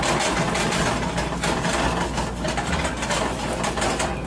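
Slotted spatula scraping and tapping against a frying pan while loosening a thin batter shell, a dense run of irregular scrapes and clicks.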